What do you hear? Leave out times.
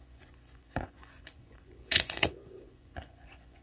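Football trading cards handled by hand: faint flicks and slides of card stock.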